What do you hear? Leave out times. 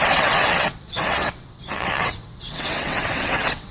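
Aerosol spray can hissing through its red extension straw in a series of bursts: three quick puffs.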